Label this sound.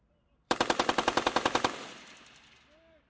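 machine gun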